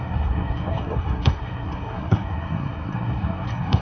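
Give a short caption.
Volleyball hit back and forth in a pepper drill.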